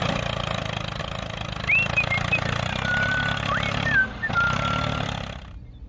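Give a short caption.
A small engine running steadily.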